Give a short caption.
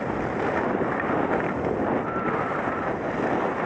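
Steady rush of wind on a helmet-mounted action camera's microphone, mixed with skis sliding and scraping over groomed snow during a downhill run.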